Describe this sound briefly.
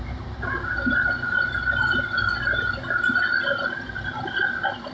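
Handheld electric facial massager running, a motor hum that swells and fades as it is moved over the face.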